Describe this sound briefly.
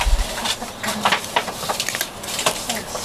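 A cat licking a soft treat off a ceramic dish: quick, irregular wet clicks and smacks of the tongue.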